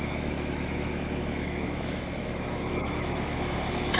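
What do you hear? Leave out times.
Outdoor heat pump / air-conditioner units running close by: a steady hum of compressor and condenser fan with constant low droning tones.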